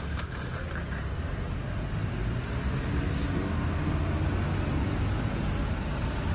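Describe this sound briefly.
A car engine idling close by.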